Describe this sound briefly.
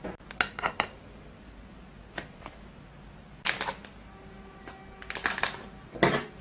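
Clear plastic piping bag rustling and crinkling in the hands as a metal piping tip is pushed into it, in scattered short bursts.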